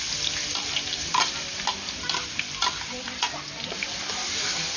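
Food sizzling as it fries in hot oil, with a stirring utensil knocking and scraping against the pan in repeated sharp strikes, most of them between about one and three seconds in.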